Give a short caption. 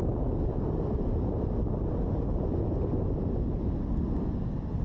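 Wind buffeting the microphone, a loud steady rumble.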